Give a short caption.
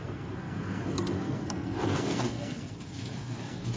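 Large plastic sacks of ice being handled: irregular knocks and plastic rustling as the sacks are dragged and dropped. Underneath is a steady low hum of a vehicle engine running.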